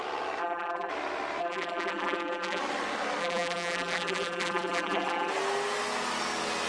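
Engine and propeller of a motorized hang glider (flex-wing ultralight trike) flying low overhead, running steadily, its pitch slowly falling as it passes.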